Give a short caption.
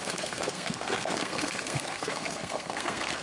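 Steaming geothermal pool of grey muddy water boiling, with a steady run of irregular bubbling and plopping as gas breaks through the surface in several spots.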